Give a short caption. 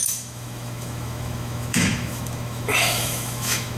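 Metal wrench clinking against the brake bleed fittings as the bleed screw is closed.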